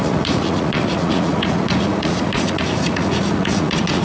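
Chalk writing on a blackboard: a string of quick, irregular taps and short scratches as letters are written, over a faint steady hum.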